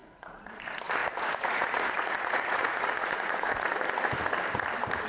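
Audience applauding. The clapping starts about half a second in, swells within a second, holds steady, and fades near the end.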